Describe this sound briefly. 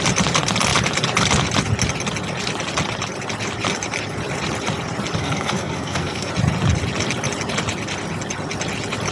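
Bicycle on the move.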